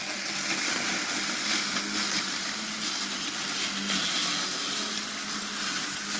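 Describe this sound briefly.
Mammotion Luba 2 robot lawn mower running through very tall grass on a slope, its motors keeping a steady hum over a continuous hiss and not slowing under the load.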